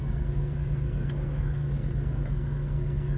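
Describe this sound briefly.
A 4WD's engine running steadily as it drives slowly along a dirt track, heard from inside the cab as a continuous low rumble.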